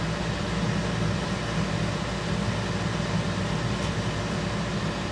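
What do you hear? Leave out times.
Steady low mechanical hum of a running machine, even in level throughout.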